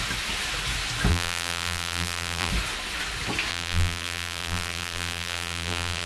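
Cuttlefish pieces sizzling in a hot frying pan as they are stirred, a steady crackling hiss with a few light clicks.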